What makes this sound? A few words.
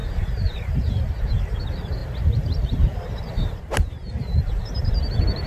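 golf club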